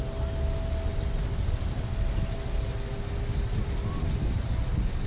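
City street traffic rumbling steadily, with no bell yet.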